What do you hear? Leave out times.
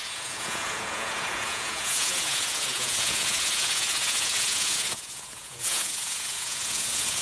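Small ground firework hissing as it spews a jet of sparks.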